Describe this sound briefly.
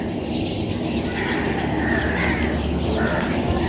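Small birds chirping.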